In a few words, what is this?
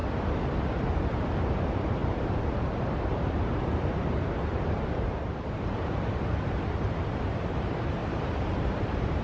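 ocean waves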